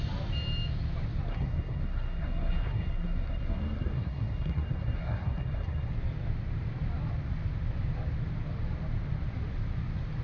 Zhongshan S. Rd., Taipei City - Intersection
Sitting opposite roadside diner, Far from protest activities, The crowd, Traffic Noise, Sony PCM D50 + Soundman OKM II
Taipei City, Zhongzheng District, 景福門